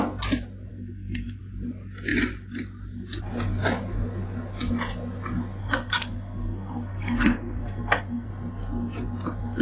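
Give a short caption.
Metal ice-cream scrapers chopping and scraping blueberry ice cream on a frozen steel cold plate: irregular sharp taps and scrapes.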